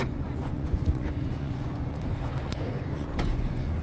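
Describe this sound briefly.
A steady low engine-like hum, with a few sharp clicks and knocks.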